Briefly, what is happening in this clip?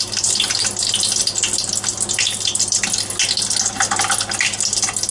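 Hot mineral oil in a saucepan sizzling with a steady, dense crackle of tiny pops around pieces of laser-sintered nylon heating in it. The popping is taken to be moisture in the nylon boiling off.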